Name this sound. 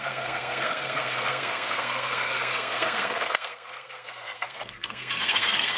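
toy truck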